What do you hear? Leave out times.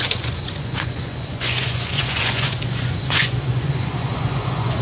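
Insects chirping steadily in a rapid, pulsing trill, with scattered crunches of footsteps on dry coconut fronds.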